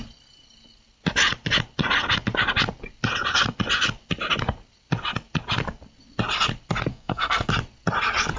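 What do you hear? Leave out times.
Stylus on a tablet screen, faint.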